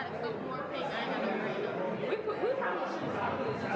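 Crowd chatter: many people talking at once in a large indoor room.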